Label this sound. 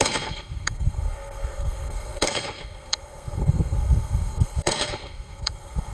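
rifle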